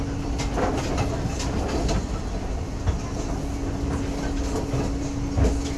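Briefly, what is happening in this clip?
Moving Philippine National Railways train heard from inside the passenger car: steady running rumble with the clickety-clack of wheels over the rail joints, and a steady hum that drops out now and then.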